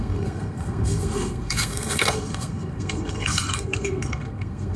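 A white plastic display stand being fitted to a hollow plastic model airliner by hand: two sharp plastic clicks about two seconds in, the second louder, then light scraping and handling of the plastic parts.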